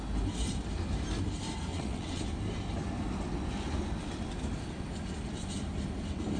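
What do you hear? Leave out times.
Freight cars of a manifest freight train (tank cars and covered hoppers) rolling past close by: a loud, steady rumble of steel wheels on rail.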